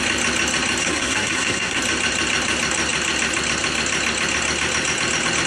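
Ford Ranger 3.2 TDCi five-cylinder diesel engine idling with a steady rhythmic clatter, running with a miss that the mechanic puts down to a faulty injector.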